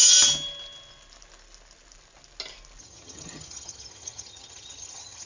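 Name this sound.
spoon stirring pan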